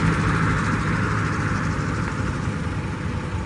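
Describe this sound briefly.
Boeing 737-700's CFM56-7B turbofans running at taxi idle as the airliner taxis slowly.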